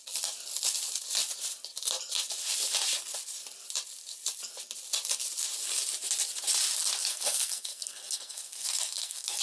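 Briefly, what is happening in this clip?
Bubble wrap crinkling and crackling as hands handle a wrapped parcel.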